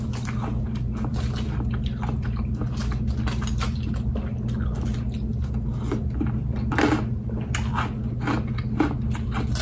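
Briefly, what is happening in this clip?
Close-up chewing and crunching of milk-soaked Whoppers malted milk balls eaten by the spoonful, with scattered crunches.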